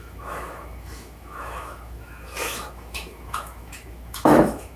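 Soft breathing and small mouth noises while eating, with a few light clicks, then one loud sharp knock about four and a half seconds in.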